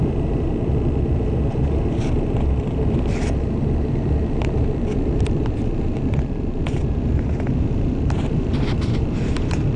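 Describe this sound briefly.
Steady, loud rumble of a Beechcraft King Air 200 twin-turboprop on the move: engine, propeller and airflow noise.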